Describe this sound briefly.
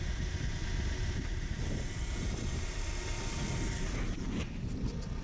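2005 Nissan Altima's four-cylinder engine idling steadily on freshly changed oil, running to build oil pressure so the new filter and drain plug can be checked for leaks.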